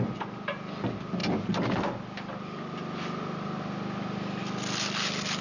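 Knocks and clunks from a metal-cutting chop saw being turned and shifted by hand on a truck bed during the first two seconds, then plastic wrap crinkling near the end, over a steady hum.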